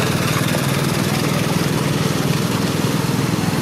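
An engine running steadily out of view, heard as a low, fast, even pulsing hum.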